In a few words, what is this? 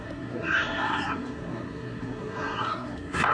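cat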